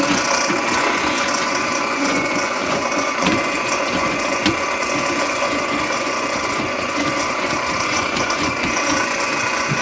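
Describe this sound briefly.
Electric drain-cleaning machine running steadily, its spinning cable rattling and clicking as it works into a drain line clogged with grease.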